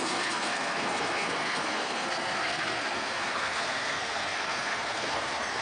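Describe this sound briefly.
Narrow-gauge steam train passing close by, its carriage wheels clattering over the rail joints.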